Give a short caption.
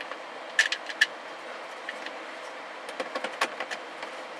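Small clicks and taps of hands fitting a speaker and its screw into the plastic roof lining of a loader cab.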